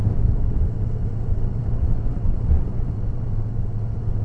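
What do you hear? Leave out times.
Honda Valkyrie's 1.8-litre flat-six engine running steadily under way, a low hum mixed with wind rushing and buffeting on the microphone.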